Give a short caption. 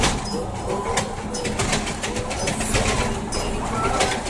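Inside the cab of a truck driving a very rough dirt road: engine and road rumble with constant rattling and jolting, and short squeaks throughout.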